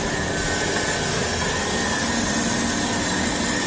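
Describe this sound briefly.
Axminster Trade bandsaw running, its blade cutting curved fish shapes out of a softwood board. The cutting noise comes in louder spells.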